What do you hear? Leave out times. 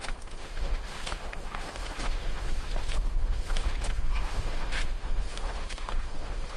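Kayak paddling: paddle blades dipping and splashing in the water, with trickling and lapping around the hull and a low rumble underneath.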